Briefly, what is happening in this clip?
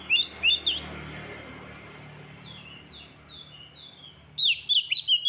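Oriental magpie-robin singing in repeated bursts of loud, sharp whistled phrases that bend up and down in pitch, with short pauses between the bursts.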